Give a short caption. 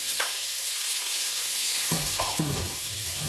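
Food sizzling steadily in hot olive oil in a frying pan.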